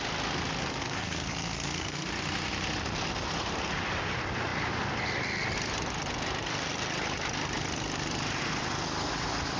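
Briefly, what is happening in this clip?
Racing kart engine running hard during a race, its pitch rising and falling with the throttle over a steady rush of noise.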